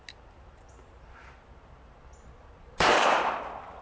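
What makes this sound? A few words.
revolver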